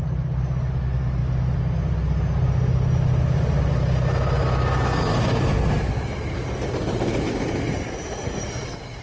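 NJ Transit locomotive-hauled passenger train passing at speed. A low steady drone from the locomotive builds and peaks about three and a half to five and a half seconds in as it goes by, with some squealing from the wheels. Then the coaches' wheels rumble over the rails, easing off near the end.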